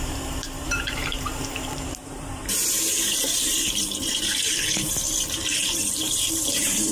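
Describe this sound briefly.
Kitchen tap running into a stainless steel sink while raw chicken pieces are rinsed under it by hand, the stream splashing into a bowl.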